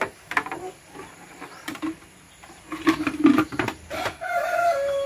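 Hollow plastic knocks and taps from a chicken waterer jug and cup being handled, loudest a little past halfway. Near the end a rooster crows, one long call falling in pitch.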